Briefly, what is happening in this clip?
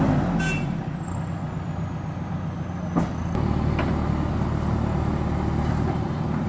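JCB backhoe loader's diesel engine running as the backhoe digs.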